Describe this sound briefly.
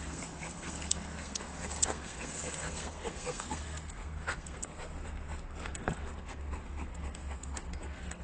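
German Shepherd panting close up, mouth open and tongue out, with a few sharp clicks of handling.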